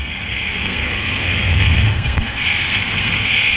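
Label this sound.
variometer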